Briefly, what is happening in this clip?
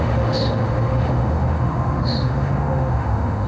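Outdoor ambience.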